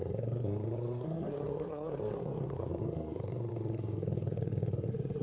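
Kawasaki Ninja 250 parallel-twin motorcycle engine in a kart buggy, running steadily just after being started, warming up before a carburetor sync. The revs rise slightly and settle back about one and a half seconds in.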